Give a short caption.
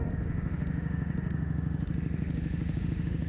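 Honda CRF dirt bike's single-cylinder four-stroke engine running under way, the revs changing with the throttle.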